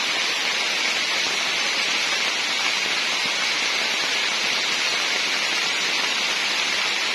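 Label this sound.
rain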